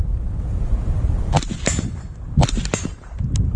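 Two suppressed rifle shots from a Colt 11.5-inch SBR with a SIG titanium suppressor, about a second apart, each followed a moment later by the fainter high ring of a bullet striking a steel plate downrange. A low wind rumble sits underneath.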